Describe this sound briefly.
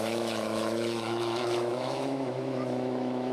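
Rally cars at full throttle on a gravel stage, one after another. The engine note climbs, drops sharply at each gear change and climbs again.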